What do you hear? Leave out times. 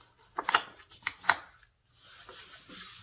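Paper handling as a sheet of scrapbook paper is laid on a taped flap and pressed down by hand.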